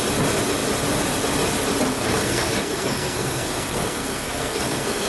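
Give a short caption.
Volvo 850 T5's turbocharged inline-five engine running steadily, heard from the open engine bay, with a steady rushing noise over the engine hum and a few faint clicks.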